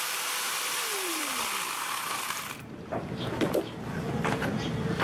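Angle grinder fitted with a chainsaw attachment, running unloaded on a test spin after its chain was tightened, with a steady whine and hiss. About a second in it is switched off and the whine falls away as the chain coasts down. The hiss stops near three seconds, and scattered clicks and knocks follow.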